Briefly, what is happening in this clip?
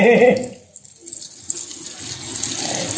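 Strips of cakwe (youtiao) dough deep-frying in a wok of hot oil, sizzling with fine steady crackle.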